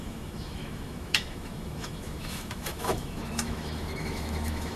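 Light clicks and taps of metal bicycle parts being handled as a stem is fitted onto the fork's steerer tube: three sharp clicks, one at the start, one about one and a half seconds in and one about three seconds in, over a faint low hum that grows near the end.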